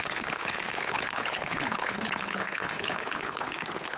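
Audience applauding: dense clapping from many hands that starts suddenly and keeps up steadily.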